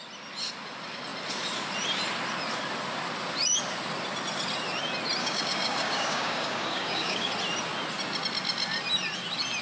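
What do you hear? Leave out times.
Outdoor park ambience: a steady rushing background with birds chirping and trilling over and over.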